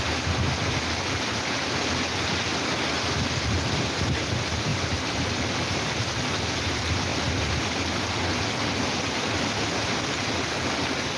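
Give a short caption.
Heavy rain pouring down, with runoff rushing across a flooded street. The downpour makes a steady, even hiss.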